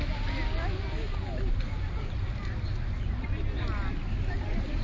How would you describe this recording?
Tourist, Sitting on the beach, Sound of the waves, Hot weather